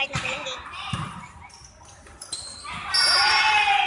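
A volleyball bounced on the gym floor a couple of times, then a loud, shrill referee's whistle blast about three seconds in, signalling the start of play for the serve.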